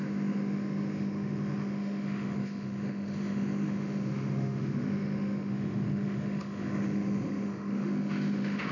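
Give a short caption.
A steady low hum made of several even tones, with a few faint brief sounds now and then.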